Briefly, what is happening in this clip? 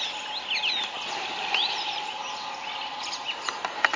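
Outdoor chorus of many birds chirping and singing, over a steady lower drone of more distant calls.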